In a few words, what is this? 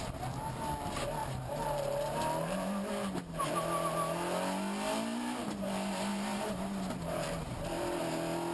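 rally car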